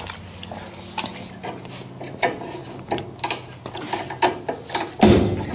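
Scattered light metallic clicks and clinks as a boat trailer's ratchet tie-down strap and its steel hook are handled, with one louder clank about four and a half seconds in.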